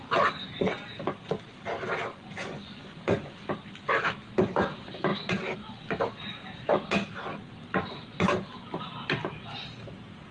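Wooden spatula clacking and scraping against a nonstick wok while stir-frying noodles: irregular sharp knocks, several a second, thinning out near the end.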